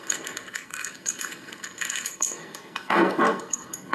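Metal parts of a chrome radiator valve clicking and clinking in the hands as the valve is taken apart into its two pieces, with two louder ringing clinks about three and four seconds in.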